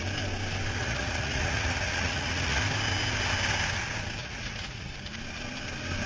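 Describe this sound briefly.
ATV engine running while riding over a rough dirt trail, its low hum growing stronger in several stretches and easing off between them.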